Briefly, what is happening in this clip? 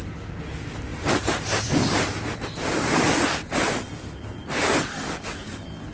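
Rustling and handling noise in about six short bursts, as the phone and a hand brush over a cloth bedspread, over a steady low background hum.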